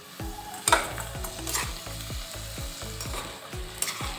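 Steel slotted spatula stirring freshly added diced potatoes and peas into hot oil in a kadhai: a steady sizzle with sharp scrapes and clinks of the spatula against the pan. The loudest clink comes about a second in.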